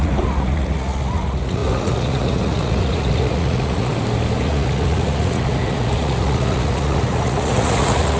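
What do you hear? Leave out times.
Steady low drone of a boat's diesel engine running across the harbour, under a haze of wind and lapping water.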